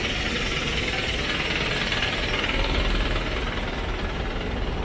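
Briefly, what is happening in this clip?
Street traffic: a steady vehicle rumble.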